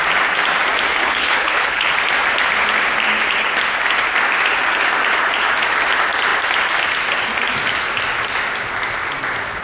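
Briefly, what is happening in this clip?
Audience applauding.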